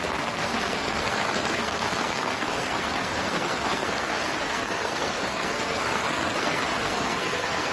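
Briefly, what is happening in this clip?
Steady rain falling at night on a tent and a plastic-covered motorcycle, with water dripping off the tent's edge.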